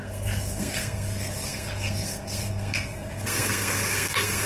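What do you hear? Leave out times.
Wooden spoon stirring sliced onions in oil in a stainless-steel pressure cooker, knocking and scraping against the pot a few times.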